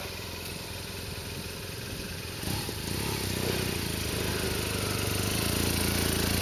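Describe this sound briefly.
BMW F650GS and R1200GS boxer-twin motorcycles running at idle with a steady low engine note, with a few brief sharp clicks along the way.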